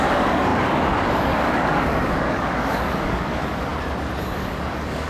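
A road vehicle passing, its tyre and engine noise swelling right at the start and slowly fading away over the next few seconds.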